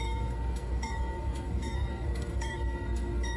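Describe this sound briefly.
Rumo GE diesel-electric freight locomotives rolling slowly past in dynamic braking, with a deep steady engine rumble throughout.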